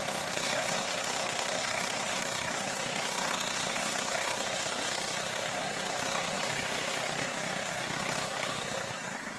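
Small petrol engine running a floating fish-feed pellet extruder under load, a steady loud engine drone mixed with the rattling churn of the extruder as feed mash is pushed through. The sound drops a little and thins out about a second before the end.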